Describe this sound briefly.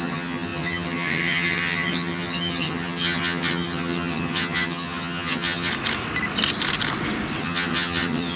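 Small steam tank locomotive working a short passenger train slowly toward the listener, heard from some way off as a low steady rumble, with birds chirping.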